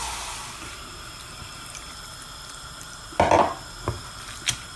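Water pouring into a steel mixing bowl of flour batter, trailing off in the first half-second. About three and a half seconds in comes a loud sharp clank of the wire whisk against the steel bowl, then two lighter knocks.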